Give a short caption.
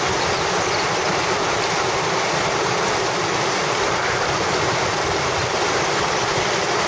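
River rapid rushing: a steady, unbroken noise of whitewater.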